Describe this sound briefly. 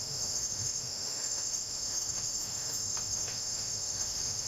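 Steady, loud, high-pitched chorus of rainforest insects.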